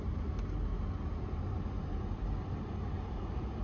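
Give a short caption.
Steady low rumble of a car's engine and tyres heard from inside the cabin while driving, with a few faint clicks.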